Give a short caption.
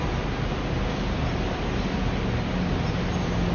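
City street traffic heard from a car driving through Manhattan: steady engine and road noise with a low hum.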